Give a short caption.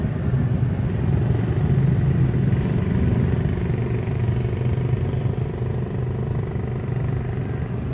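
Steady low rumble of road traffic.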